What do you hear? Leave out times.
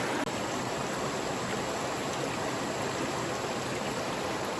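Shallow rocky stream running over small rapids, a steady rush of water.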